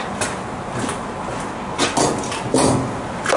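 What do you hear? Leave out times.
A few scattered small clicks and knocks of handling.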